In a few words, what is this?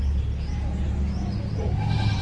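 goat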